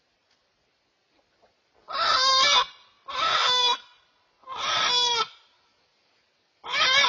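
Chicken squawking in alarm during a raccoon attack: four loud, harsh squawks, each under a second long, the last after a longer pause.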